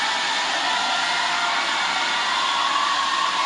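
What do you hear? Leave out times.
Arena crowd applauding steadily, with cheering voices faintly over the clapping.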